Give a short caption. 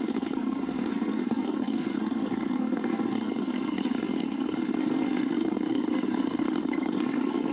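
Kitchen faucet running a thin stream of water into the sink, a steady rushing noise.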